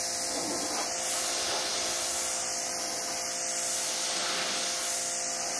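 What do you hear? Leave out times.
Pressure washer running.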